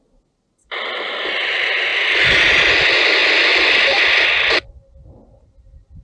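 Two-way radio receiving a burst of loud hissing static for about four seconds. It switches on abruptly about half a second in, grows louder partway through and cuts off suddenly. This is an incoming transmission that comes through as unreadable noise.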